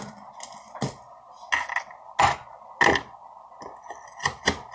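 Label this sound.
handling noise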